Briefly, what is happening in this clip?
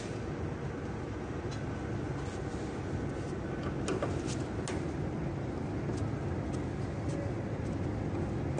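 Scattered sharp clicks and light knocks of a screwdriver and metal panel parts being handled as screws are taken out of an air-conditioner cabinet.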